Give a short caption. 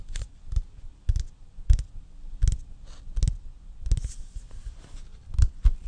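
ASMR tapping on objects.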